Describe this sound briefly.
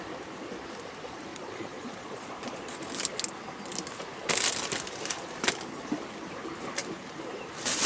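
Plastic instant-noodle wrappers and seasoning sachets crinkling and tearing as they are handled, in irregular crackles.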